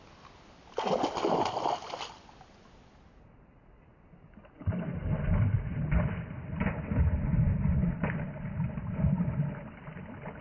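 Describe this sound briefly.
A hooked pike thrashing and leaping at the surface, splashing water.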